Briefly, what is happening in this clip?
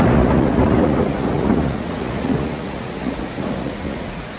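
Steady heavy rain falling.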